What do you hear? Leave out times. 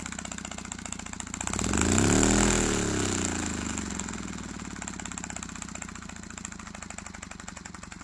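Paper model single-cylinder air engine with a homemade exhaust, running on air fed through a pipe.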